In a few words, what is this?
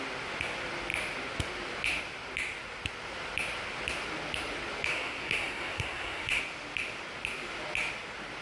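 finger snapping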